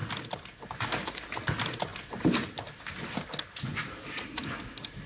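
Typing on a laptop keyboard: a quick, irregular run of key clicks.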